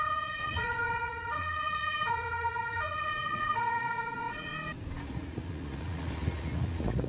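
Emergency vehicle's two-tone siren, switching between a low and a high note about every three quarters of a second, cutting off about four and a half seconds in. After that, the low rumble of the car driving, heard from inside the cabin.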